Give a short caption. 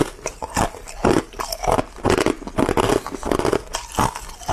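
Hard, clear ice cubes being bitten and chewed: a quick, irregular string of sharp crunches and cracks.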